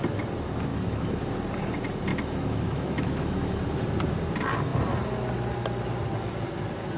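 Safari game-drive vehicle's engine running as it drives along a bumpy dirt track, with a few knocks and rattles from the body over the ruts.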